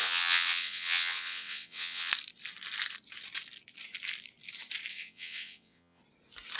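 Crumpled parchment paper crinkling and rustling as it is folded and twisted around an onion, with a brief break about six seconds in.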